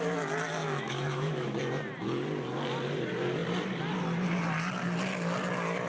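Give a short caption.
Racing powerboat engines running at speed across the water.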